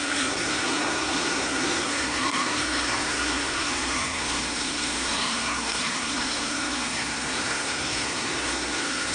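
Steady mechanical hum of a large room's ventilation, a few constant tones over a low hiss, with one faint click a little under two and a half seconds in.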